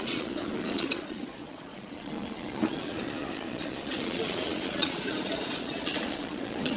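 Scattered clinks of tableware (chopsticks and dishes) over a steady background hum, about half a dozen sharp clinks spread through.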